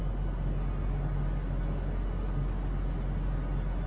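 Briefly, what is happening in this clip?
Steady rumble of trains standing at the platforms of a large glass-roofed railway station: a low, even engine hum under a constant wash of station noise.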